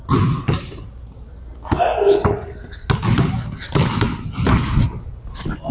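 Basketball dribbled on a hardwood gym floor: a run of sharp, irregular bounces during one-on-one play.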